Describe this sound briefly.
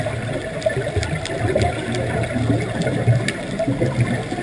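Scuba diver's breathing heard underwater through the camera housing.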